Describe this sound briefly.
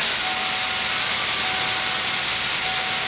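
2008 Chevrolet Silverado's 5.3-litre V8 being started.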